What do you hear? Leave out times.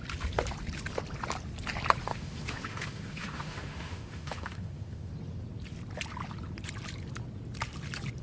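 Shallow water sloshing and splashing in many small, irregular splashes, with a steady low rumble underneath.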